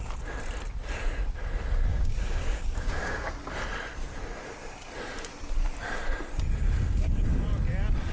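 Mountain bike rolling over slickrock: wind rumbling on the handlebar camera's microphone, with scattered clicks and rattles from the bike. The wind rumble grows louder about six and a half seconds in.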